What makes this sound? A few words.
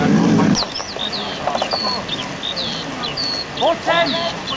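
bird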